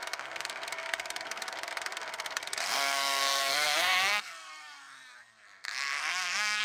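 RCMAX 80cc two-stroke engine in a 1/5-scale RC monster truck, still on its first tank of break-in fuel, idling with a fast buzzing firing rhythm. About two and a half seconds in it is revved hard, its pitch climbing, and the sound cuts off sharply. Two shorter, fainter bursts of revving with rising and falling pitch follow.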